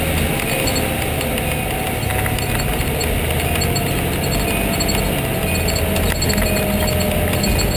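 Cab noise of a 2010 Pierce Velocity fire engine on the move, its 470 hp Detroit Series 60 diesel running with a steady low rumble, and a faint tone slowly falling in pitch.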